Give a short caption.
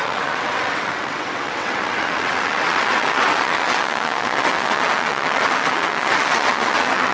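Road traffic going by: the rush of passing cars swells and fades several times.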